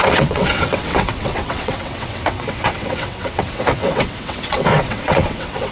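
Lower steering-column trim cover being worked off over the tilt lever: irregular clicks, knocks and rattles of hard plastic, the loudest just at the start.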